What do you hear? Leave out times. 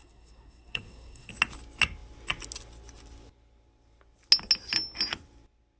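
Steel differential locker parts clicking and clinking against each other and the cast-iron Dana 44 carrier as they are fitted by hand. The handling comes as scattered clicks.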